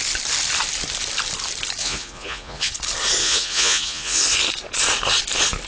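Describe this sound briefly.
A person biting into and chewing glazed fried chicken close to the microphone: a run of irregular crunches and clicks.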